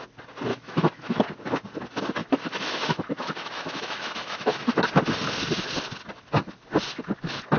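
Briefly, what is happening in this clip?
Drywall pole sander rasping back and forth over dried joint compound in quick, uneven strokes.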